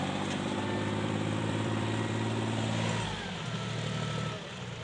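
John Deere 5050D tractor's three-cylinder diesel engine running under load while pulling a trailer heaped with soil. The engine note is steady, then eases off and drops lower about three seconds in.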